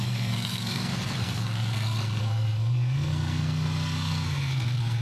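Monster truck's V8 engine running loud, its pitch dipping about one and a half seconds in, revving up about three seconds in and dropping back a second later.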